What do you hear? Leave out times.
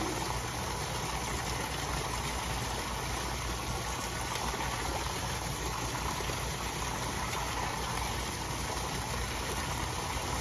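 Water pouring steadily into a koi pond from an inlet spout, splashing on the surface, over a low steady hum.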